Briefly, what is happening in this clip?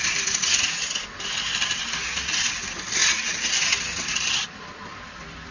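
A handful of wood shavings pressed against a workpiece spinning on a wood lathe, burnishing it with a loud, harsh rubbing hiss that swells and eases as the hand moves.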